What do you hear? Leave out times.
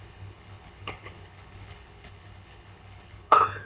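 Stainless steel pan lid clattering.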